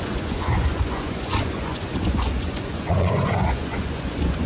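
A dog making a short low sound about three seconds in, with a few faint clicks around it.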